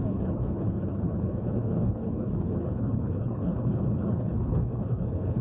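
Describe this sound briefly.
Steady road and engine noise inside a moving car's cabin at highway speed, a low rumble of tyres and engine.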